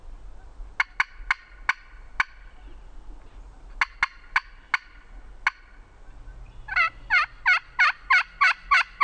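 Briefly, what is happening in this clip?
Friction pot turkey call worked with a wooden striker, imitating a hen turkey.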